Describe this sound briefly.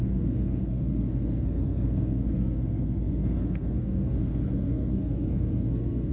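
Steady cabin drone of a Boeing 737 in flight, its jet engines and rushing air heard from a window seat over the wing, during the climb after takeoff.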